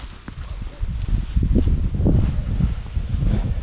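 Footsteps walking through grass and loose soil: a run of soft, irregular thumps that grow louder about a second in.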